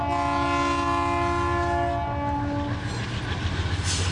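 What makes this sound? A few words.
locomotive horn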